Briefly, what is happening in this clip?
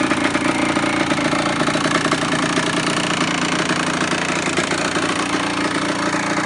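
2002 Kawasaki KX85's two-stroke single-cylinder engine idling while it warms up from a cold start.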